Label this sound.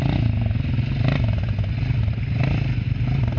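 ATV engine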